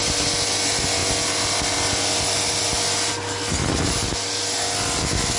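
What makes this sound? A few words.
band saw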